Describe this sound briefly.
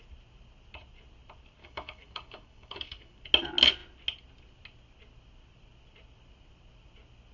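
Small metal strap-end hardware being fitted onto a fabric strap by hand: scattered light clicks and taps.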